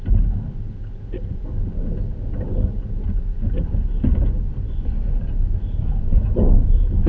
contact microphones on abandoned tennis court's fence
Atkočiškės, Lithuania, July 2017